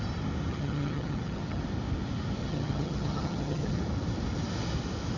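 Ocean surf breaking and washing up the sand in a steady hiss, with wind rumbling on the microphone.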